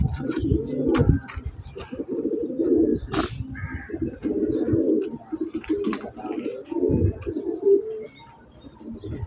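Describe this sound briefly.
A flock of domestic teddy pigeons cooing, with overlapping low, pulsing coos through most of the stretch.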